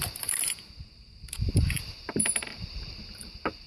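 Light metallic clicks and knocks of gear being handled at a rifle shooting position, with one louder low thump just under two seconds in.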